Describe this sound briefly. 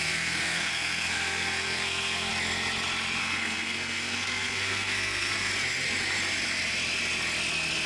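Quad bike (ATV) engine running under way, its note dipping and rising again a couple of times and weakening in the later part, over a steady hiss.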